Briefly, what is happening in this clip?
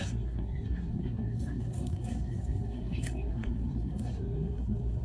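A person chewing a mouthful of biryani eaten by hand, with wet mouth clicks and smacks. A steady low hum lies under the chewing and is the loudest part throughout.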